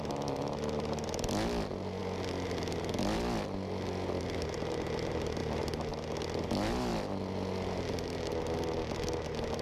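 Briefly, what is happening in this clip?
Jr. dragster's single-cylinder engine running steadily at low speed, heard close on the car, with four brief dips and rises in engine speed.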